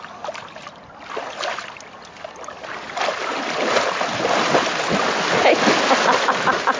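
A horse wading through shallow lake water, its legs splashing. The splashing grows louder from about two and a half seconds in as the horse strides faster through the water, with a quick run of short sharp sounds near the end.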